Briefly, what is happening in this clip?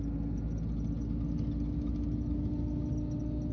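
Inside a moving intercity bus: the engine's steady drone and road noise.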